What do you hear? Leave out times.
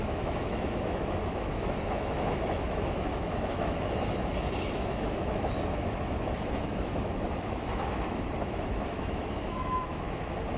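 Freight cars of a CSX mixed freight train rolling past: a steady rumble of steel wheels on rail.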